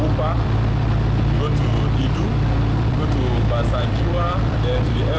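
Steady low hum and rumble of a light-rail metro carriage's interior, with a man's voice talking over it.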